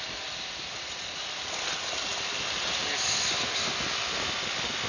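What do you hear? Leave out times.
Steady wind and road rush on the microphone of a moving motorcycle.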